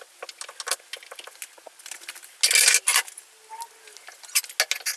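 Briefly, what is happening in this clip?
Scattered knocks and clatters of workshop setup.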